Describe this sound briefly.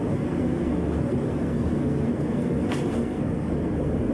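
Steady low mechanical drone from running machinery.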